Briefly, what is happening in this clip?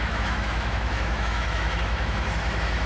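Loaded coal train rolling past: a steady rumble and clatter of wheels on rail.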